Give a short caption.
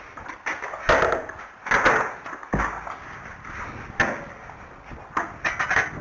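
Irregular sharp knocks and clatters.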